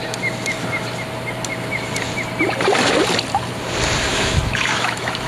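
Water splashing as a hooked smallmouth bass thrashes at the surface beside a kayak. The splashes come in short bursts, the loudest about two and a half seconds in and another about four and a half seconds in. Before the first burst there is a run of quick high chirps.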